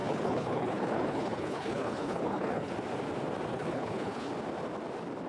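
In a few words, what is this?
wind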